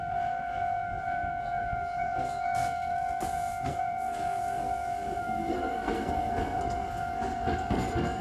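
Japanese level-crossing warning bell ringing steadily. From about the middle on, an Iyotetsu 700 series electric train's wheels and running gear rumble louder as it arrives and starts across the crossing.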